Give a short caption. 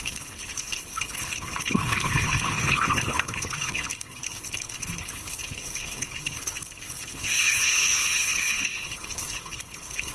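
Scuba breathing through a regulator, heard underwater.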